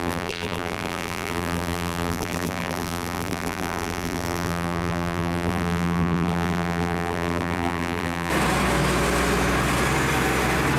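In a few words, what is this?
excavator engine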